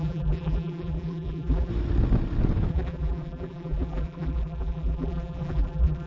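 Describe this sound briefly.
Diesel motorcycle engine running steadily under way, heard from the rider's seat.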